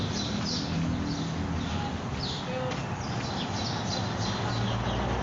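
Small birds chirping and singing: many short, high, downward-sweeping chirps in quick succession, over a faint, low, steady hum.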